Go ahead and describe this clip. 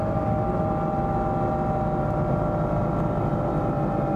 Sound effects > Vehicles
Riding the bus
Engine noise inside the bus. This sound was recorded by me using a Zoom H1 portable voice recorder.